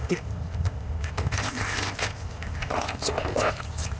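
Water poured from a plastic scoop over a dog's back in a plastic kiddie pool, trickling and splashing. A single sharp knock about three and a half seconds in.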